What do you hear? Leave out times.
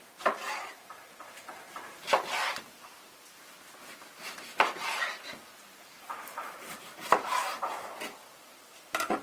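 Kitchen knife cutting oranges on a wooden cutting board: irregular knocks and taps of the blade against the board, with light clinks of glass dishes being handled.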